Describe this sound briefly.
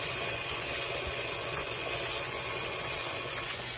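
Electric mixer running steadily, creaming butter and shortening with sugar.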